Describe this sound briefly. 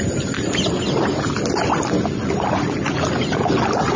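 Light clicks and rustles of hands handling a spinning reel, fishing line and a hollow-body frog lure.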